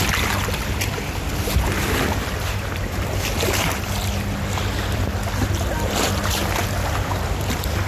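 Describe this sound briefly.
A steady low engine hum, with shallow sea water washing among shoreline rocks and scattered sharp clicks and knocks of stones and shells underfoot.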